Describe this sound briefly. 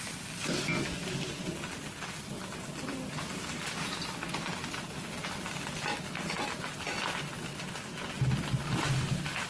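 Rice frying in a wok with a steady sizzle, while a metal ladle stirs and flips it, scraping and clinking against the pan in irregular knocks.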